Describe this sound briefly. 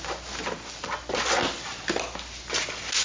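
Natural-fibre rope being drawn and pulled tight through a column-tie cinch by hand: irregular rubbing and rustling of the rope.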